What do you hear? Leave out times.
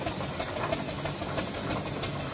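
Fowler steam roller with a steady hiss of steam.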